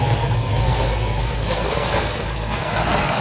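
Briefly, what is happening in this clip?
Low rumbling noise with rustling as raspberry leaves brush past the phone's microphone.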